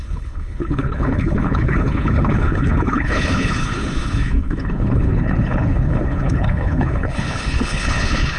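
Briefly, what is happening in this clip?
Scuba diver breathing through a regulator underwater.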